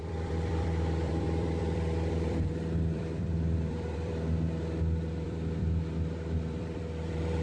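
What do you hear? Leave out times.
Small private plane's engine and propeller droning steadily, heard from inside the cabin. It is a loud, even hum of several steady tones.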